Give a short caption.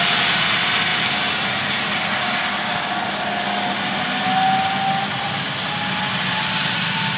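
Distant sugarcane harvesting machinery running.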